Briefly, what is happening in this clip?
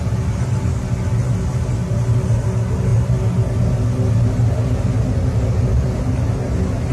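Deep, steady rumbling drone with faint held tones above it, a 'sound of space' track that the uploader presents as spacecraft-recorded electromagnetic signals converted into audible sound.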